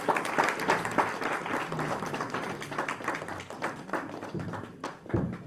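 Audience applauding for about five seconds, with voices mixed in, then fading; a low thump near the end.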